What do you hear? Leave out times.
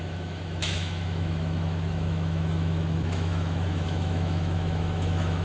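Steady low electric hum from the motor of a stainless steel mixing tank running.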